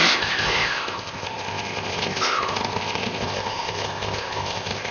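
Small engine of a backpack garden power unit running at speed, then dropping to a steady idle about a second in, with one brief blip of throttle partway through.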